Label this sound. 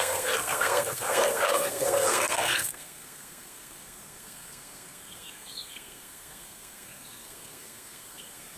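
dog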